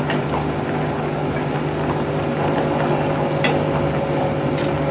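Mustard oil being poured from a small steel bowl into a large empty metal cooking pot: a quiet pour with a few faint metallic ticks, over a steady low hum.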